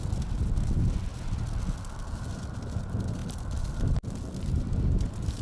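Wind buffeting the microphone in an uneven low rumble, over a small wood fire burning and lightly crackling under a metal bucket smoker.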